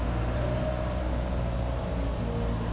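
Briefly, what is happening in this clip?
Diesel engine of a passenger jeepney running right alongside, a steady low drone, over general street-traffic noise.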